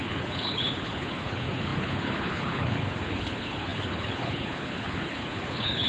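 Steady outdoor background hiss with a bird calling briefly twice, once about half a second in and again near the end.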